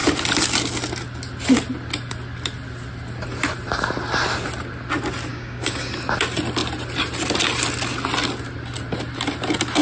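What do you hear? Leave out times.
Irregular light clicks and knocks of small plastic playset pieces and packaging being handled.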